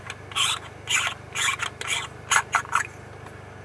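Threaded rings of a wide-angle/macro lens adapter scraping as the macro element is unscrewed from the wide-angle element by hand, in about five short strokes over the first three seconds.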